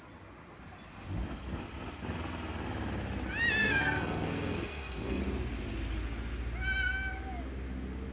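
Cats in a face-off meowing: a high call that rises and falls about three seconds in, and a second, flatter meow near the end. Under the calls runs a low rumble that starts about a second in.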